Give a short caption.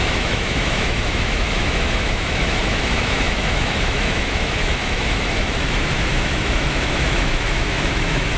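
Shihmen Dam's spillway discharging floodwater with the floodgates fully open, releasing as much water as they can: a loud, steady, unbroken rush of falling and churning water.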